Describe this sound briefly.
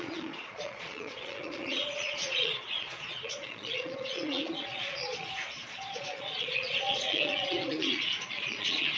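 Fischer's lovebirds chattering and chirping without a break.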